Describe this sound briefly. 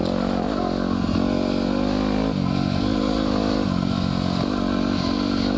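2010 Yamaha WR250R dual-sport motorcycle's single-cylinder four-stroke engine, under way, its revs rising and falling over and over as the throttle is worked.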